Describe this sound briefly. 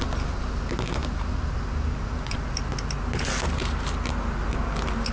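Scattered light clicks and knocks of small objects being handled, a few at a time, over a steady low room hum.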